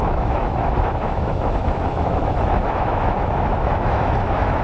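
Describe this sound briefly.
Heavy wind noise buffeting the camera microphone on a Honda CBF600 motorcycle under way, a steady rush with a low rumble beneath it.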